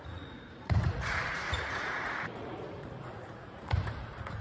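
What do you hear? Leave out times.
Table tennis ball clicking against the bats and the table in rallies, sharp knocks at irregular spacing with echo from the large hall.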